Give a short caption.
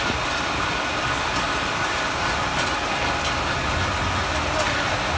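Steady low hum of parked fire engines' diesel engines idling, with a few faint steady whining tones above it and faint voices in the background.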